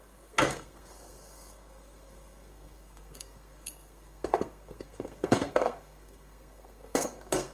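Steel tools and engine parts clinking and knocking on a workbench while the drive gear is worked off a Rotax engine's crankshaft with a puller. A single clank comes first, then a cluster of clinks about halfway through, and two sharp clinks near the end.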